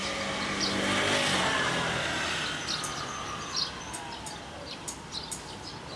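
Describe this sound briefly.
Cars passing on a street.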